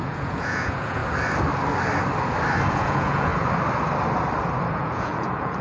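Crows cawing, about four calls in the first three seconds, over a steady background rumble.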